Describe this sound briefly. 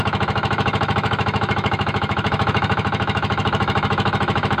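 Small engine of a motorized outrigger boat (banca) running steadily under way, a fast rattling beat of firing strokes.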